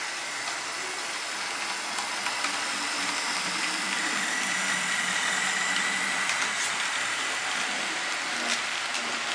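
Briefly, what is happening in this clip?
Model freight train running past on layout track.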